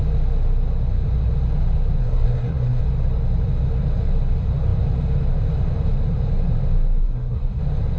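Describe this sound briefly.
Steady low rumble of a car driving at low speed, engine and tyre noise heard from inside the cabin.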